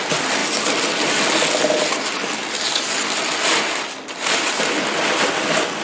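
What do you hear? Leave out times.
Tissue paper crinkling and rustling, with packing peanuts shifting, as hands dig through a cardboard shipping box.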